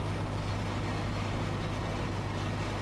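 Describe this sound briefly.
John Deere 1030 tractor's three-cylinder diesel engine running steadily under load while mowing grass with a PZ-Zweegers mower, heard from the driver's seat in the cab.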